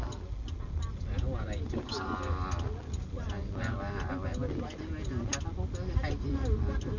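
Inside a moving car: a steady low rumble from the engine and road, with a turn-signal flasher ticking about twice a second. Two drawn-out voice sounds come in the middle.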